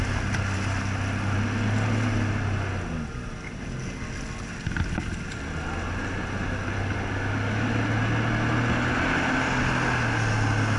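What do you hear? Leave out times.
Jet ski engine running and revving up and down as the throttle drives water through the hose to a flyboard, over a steady hiss of spray and wind.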